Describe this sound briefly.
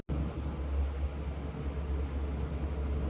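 A passenger ferry's engines droning steadily under a constant wash of noise while under way.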